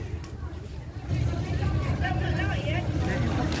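People talking in the background over a low rumble that grows louder about a second in.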